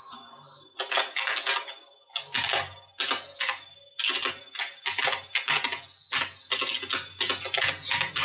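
Typing on a computer keyboard: runs of quick key clicks in irregular bursts with short pauses, starting about half a second in.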